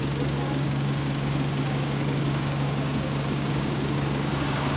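Double-decker bus engines idling: a steady hum with a constant low tone that does not change.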